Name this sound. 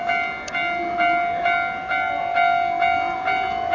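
level crossing alarm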